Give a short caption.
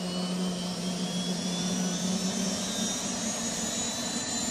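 Small battery-powered DC motor spinning a toy helicopter's plastic rotor: a high whine that climbs slowly in pitch.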